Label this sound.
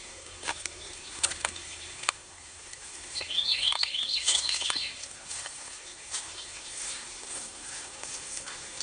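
songbird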